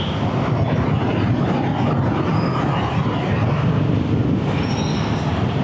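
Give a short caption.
Dense rush-hour motorbike traffic: a steady loud din of scooter engines and road noise, with short horn beeps several times.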